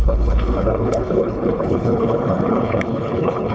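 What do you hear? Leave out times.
Underwater ambience: a steady churning, bubbling wash of water with a few faint held tones and occasional light clicks.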